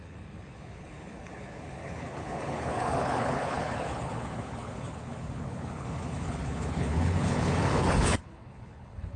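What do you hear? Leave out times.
Road traffic: cars passing, two swelling up and fading away one after the other.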